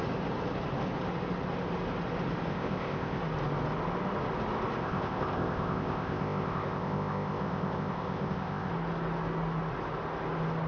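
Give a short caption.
Car engine and tyre noise heard from inside the cabin while driving at road speed.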